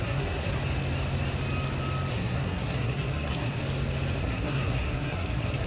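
A steady low engine hum, unchanging throughout, with a faint steady high whine above it.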